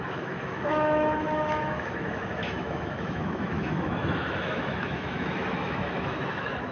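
A vessel's horn sounds one steady blast of about a second, a little after the start, over a steady rumble of engine and harbour noise.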